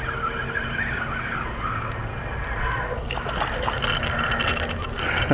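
Spinning fishing reel being cranked as line is retrieved. About halfway in, a busier rustling and splashing noise sets in, with a few sharp clicks near the end.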